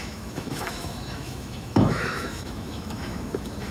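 A single solid knock about two seconds in, something set down on a wooden table, followed by a brief soft rustle of cloth.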